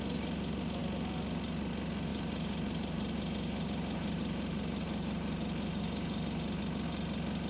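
Bus diesel engine idling at a standstill, heard from inside the saloon, with a steady low drone and a fast, even flutter as parts of the bus shake with the engine.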